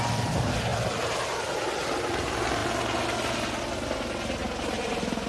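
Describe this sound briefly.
Sikorsky S-76 twin-turbine helicopter lifting off and climbing overhead, with a steady low rotor hum under loud turbine and blade noise whose pitch glides as it passes.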